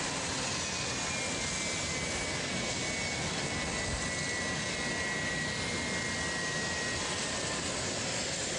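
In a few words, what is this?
jet engine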